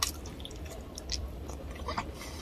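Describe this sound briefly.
Close-miked chewing and wet mouth sounds of someone eating rice with tilapia fish curry by hand, with frequent small clicks and smacks and the squish of fingers working rice into gravy. A steady low hum runs underneath.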